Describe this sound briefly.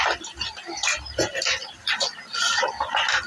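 Close-up eating noises of people eating rice and chicken curry by hand: unevenly spaced clicks and smacks from chewing mouths and fingers working rice on foil plates.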